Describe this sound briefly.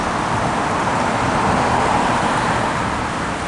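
City street traffic: cars passing one after another, each a swell of tyre and engine noise.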